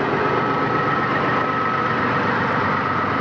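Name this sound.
truck engine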